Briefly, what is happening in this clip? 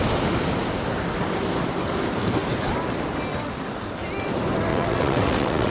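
Atlantic surf breaking and washing over a rocky shore, a steady rushing of water, with wind buffeting the microphone.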